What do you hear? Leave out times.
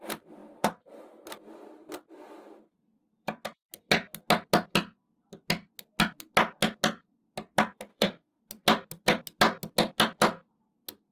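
Small magnetic balls clicking sharply as they snap onto one another, in quick runs of clicks.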